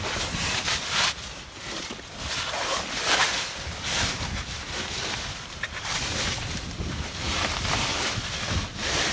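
Wind buffeting the microphone in gusts: a rough, rumbling rush that swells and eases, cutting off abruptly near the end.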